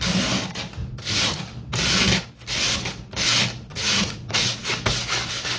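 A bare craft-knife blade scraping across glued wooden model-ship deck planking, smoothing the surface in repeated back-and-forth strokes that come faster near the end.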